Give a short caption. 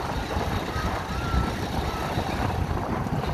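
Riding noise from a motorcycle at speed: steady wind buffeting the microphone over the drone of the engine.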